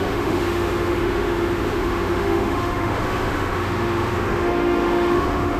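200 hp outboard motor driving a boat at speed, a steady drone over the rush of water and spray; its pitch rises a little near the end.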